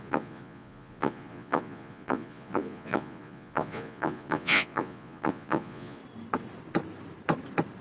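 Chalk writing on a blackboard: an irregular string of sharp taps and short scratches, about two a second, as letters are written out.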